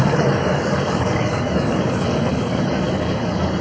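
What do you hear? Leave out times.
Tracked armoured vehicles driving past in a column, their engines making a steady low drone that swells and eases slightly as they go by.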